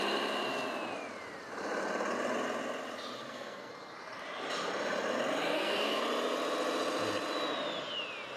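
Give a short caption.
RC tipper truck's engine sound revving up and down in about four long surges, each with a high whine that glides down in pitch. The truck is working to push through deep loose sand where it is bogging down.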